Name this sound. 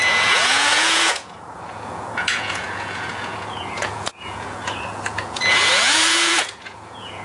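power screwdriver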